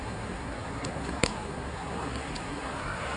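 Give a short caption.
A steady low rumble and hiss.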